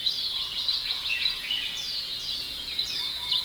Early morning, Chicken sounds, Birdsong, Dogs barking, at the Hostel